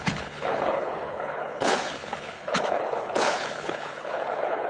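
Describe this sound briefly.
Category F2 fireworks battery.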